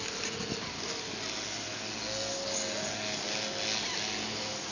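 A steady low motor hum over a constant outdoor background hiss, with one sharp click just after the start.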